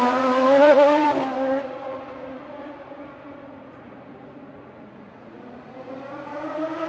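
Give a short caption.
Grand Prix race car engines at high revs, their pitch repeatedly rising and falling as cars pass.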